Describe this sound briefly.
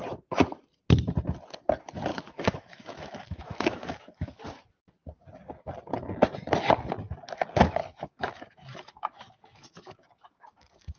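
A cardboard trading-card box being opened and foil card packs handled and torn: crackling, tearing and rustling of packaging in several spells.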